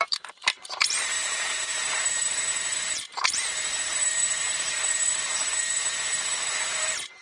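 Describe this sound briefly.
A Precision Matthews 1440TL metal lathe spinning and turning aluminum bar stock, running with a steady high-pitched whine as it cuts. The running sound stops and starts several times, with short stretches of rapid clicks and rattles in between.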